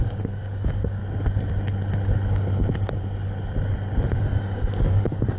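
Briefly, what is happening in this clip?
A boat's motor running at a steady low hum while trolling.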